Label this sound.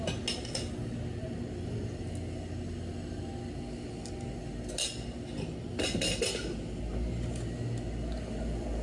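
cafe work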